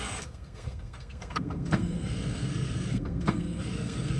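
A cordless power tool's electric motor running steadily at low speed, with a few sharp clicks. It starts about one and a half seconds in, after a short drop in the noise.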